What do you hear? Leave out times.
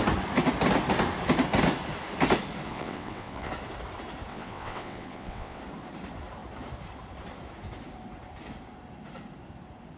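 JR East E353 series limited express electric train passing through the station at speed, its wheels clattering over the rail joints in a dense run of strikes.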